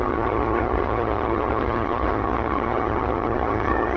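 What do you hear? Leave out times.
Four CFM56-5C turbofans of an Airbus A340-300 running at idle as the airliner taxis: a steady, loud jet rumble with faint whining tones that drift slightly in pitch.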